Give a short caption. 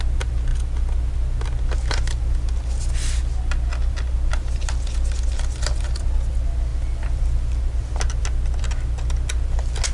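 Scattered small clicks, taps and brief scrapes of a Torx T5 precision screwdriver and tiny screws against a laptop's metal bottom cover as the screws are taken out, over a steady low hum.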